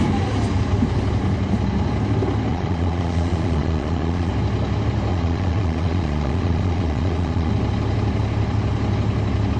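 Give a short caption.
Caterpillar C13 ACERT diesel engine of a 2009 NABI 416.15 (40-SFW) transit bus, heard from on board, running steadily with no rise or fall in pitch.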